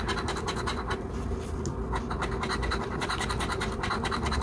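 A large coin scratching the coating off a lottery scratch ticket in quick, rapid strokes, many a second.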